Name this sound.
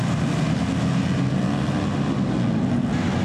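motorcycle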